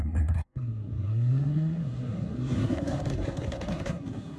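A Dodge Challenger R/T's engine rumbles deep and loud, then cuts off abruptly under a second in. A Pontiac GTO drag car follows, accelerating hard, its engine pitch rising steadily and then rising again near the end.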